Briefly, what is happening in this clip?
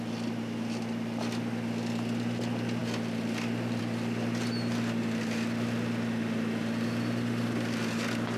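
A motor vehicle's engine running steadily under many scattered crackles and crunches, like tyres rolling over gravel and twigs.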